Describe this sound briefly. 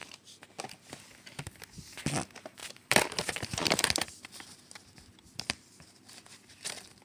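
Paper promotional inserts and a plastic VHS clamshell case being handled: intermittent paper rustling and crinkling.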